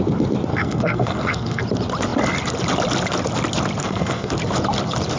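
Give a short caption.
Domestic ducks bathing in a shallow plastic kiddie pool, beating their wings and splashing water.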